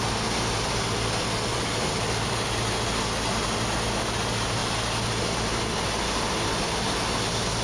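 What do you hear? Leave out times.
A Cessna 172's piston engine and propeller heard from inside the cabin in flight: a loud, steady drone.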